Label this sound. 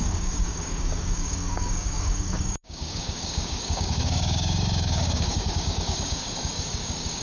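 motorcycle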